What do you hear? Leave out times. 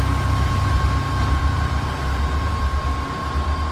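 Irish Rail 29000 class diesel multiple unit running at the platform: a steady low diesel rumble with a high, even whine over it.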